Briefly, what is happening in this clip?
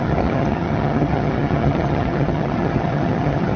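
Jeep driving along a snow-covered road, heard from inside the cab: the engine runs at a steady note under constant tyre and road noise.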